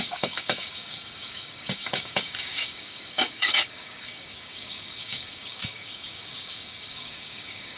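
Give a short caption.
Knife blade cutting and shaving a wooden stick by hand: scattered sharp clicks of single strokes.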